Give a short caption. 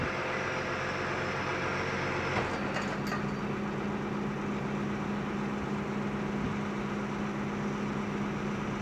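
New Holland 8870 tractor's diesel engine idling steadily.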